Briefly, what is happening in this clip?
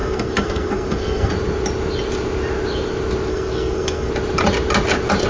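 Hand tools clicking and tapping on metal fittings around the brake master cylinder as a line is worked loose, in irregular bunches over a steady hum.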